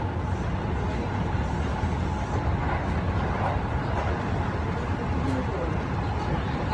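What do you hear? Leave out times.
A train running, heard from inside the passenger car: a steady low rumble with a faint steady whine above it.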